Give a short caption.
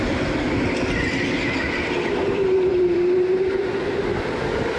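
Racing go-kart running at speed, a steady motor tone over rolling noise.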